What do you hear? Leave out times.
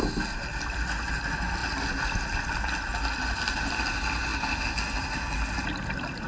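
Steady underwater rumble and hiss, heard through a dive camera's housing, with a few faint steady tones above it and no distinct events.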